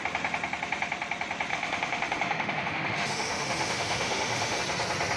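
Homemade circular saw bench running while a teak plank is fed through it, with a regular pulsing beat about seven times a second. About two and a half seconds in, the pulsing gives way to a steadier, brighter noise.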